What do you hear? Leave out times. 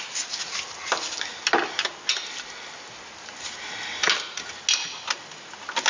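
Metal hand tools clicking and clinking during the final tightening of a transfer-case drain plug with a torque wrench and extension.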